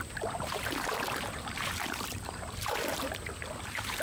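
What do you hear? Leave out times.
Smallmouth bass being released by hand into shallow river water.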